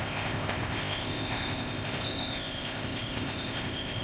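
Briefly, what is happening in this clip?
DTF film printer and its powder-shaker and curing unit running, a steady low machine hum under fan noise.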